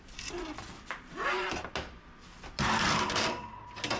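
Aluminium sheet pan sliding off the stovetop into the oven, with handling rattles and a loud metal scrape about three seconds in as the pan goes onto the oven rack.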